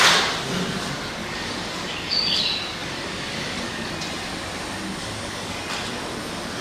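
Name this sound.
audience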